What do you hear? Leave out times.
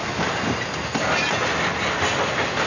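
Intermodal container cars of a freight train rolling steadily past close by: wheels running on the rails with a constant clicking over the rail joints and brief high-pitched wheel squeals now and then.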